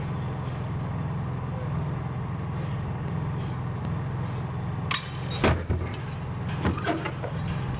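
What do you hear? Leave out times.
A one-third-scale spent-fuel cask model is dropped onto the upright bar on the test pad.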